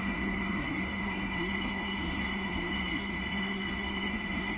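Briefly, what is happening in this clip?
Small aircraft's engine droning steadily in flight, heard from on board, with a constant high-pitched whine over it.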